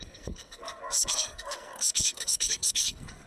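Small black-and-white dog yelping and whining excitedly in a string of short, high bursts, starting about half a second in, while held by its collar before the chase.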